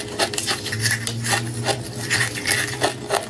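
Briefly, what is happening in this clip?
Close-up crunching and chewing of a block of frozen Tartary buckwheat ice.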